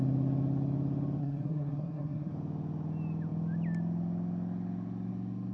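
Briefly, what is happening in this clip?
4.6 litre Rover V8 in a Rover P6B running at low revs with a few sharp clicks.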